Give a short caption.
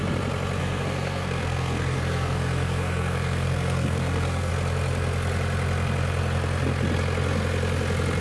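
The four-cylinder diesel engine of a 1984 Case 580E backhoe running steadily at low revs.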